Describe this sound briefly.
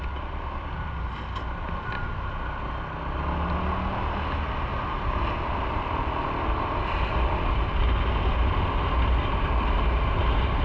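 Motorcycle engine idling while stopped at a traffic light.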